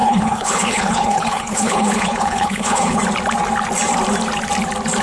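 Thin stream of water pouring and splashing onto a small plastic toy tractor, trickling off it onto wet sand, with a steady hum underneath.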